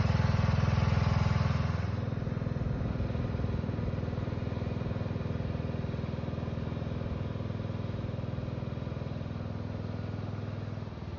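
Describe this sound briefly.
Cub Cadet riding lawn tractor's engine running as the tractor is driven around.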